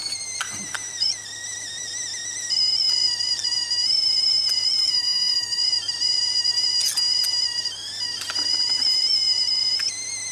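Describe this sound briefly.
Steel stovetop kettle whistling on a small wood-fired camp stove, several high pitches at once.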